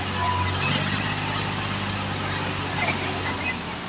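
Tractor engine running steadily, driving the hydraulic tipper of a trailer loaded with bricks, with a few faint knocks near the end.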